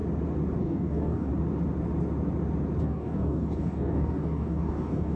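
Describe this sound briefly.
Steady cabin drone of a jet airliner in flight, heard from a window seat: an even, low rumble of engines and airflow with a faint steady hum above it.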